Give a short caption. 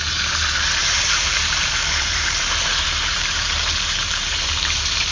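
Whole tilapia deep-frying in hot oil in a pan.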